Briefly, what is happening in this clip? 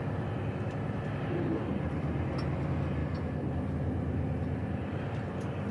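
Diesel engine of a heavy goods truck running under way, heard from inside the cab with steady road noise.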